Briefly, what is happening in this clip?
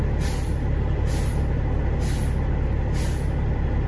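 Cat C15 diesel idling, heard from inside the truck cab, while the newly replaced air compressor builds air pressure.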